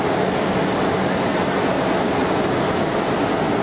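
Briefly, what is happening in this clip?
Steady running noise of a PC-controlled CNC shaping lathe turning a porcelain insulator, a continuous machine rumble with a low, even hum underneath.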